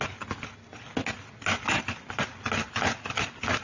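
A utensil stirring thick chocolate cake batter in a plastic bowl: quick, irregular clicks and scrapes against the bowl's sides, faint, sparse at first and coming thick and fast from about a second in.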